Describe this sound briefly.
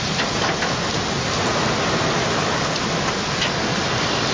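Heavy thunderstorm rain pouring down in a steady hiss.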